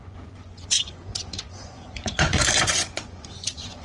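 Tumbled stones clicking against one another as they are handled: a sharp click about a second in, then a brief dense clatter of hard stone-on-stone knocks, and a few light clicks near the end.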